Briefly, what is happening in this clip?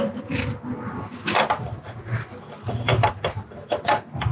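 Irregular clicks and knocks of metal parts and hand tools as a valvetronic servomotor is fitted into a BMW N55 engine's cylinder head.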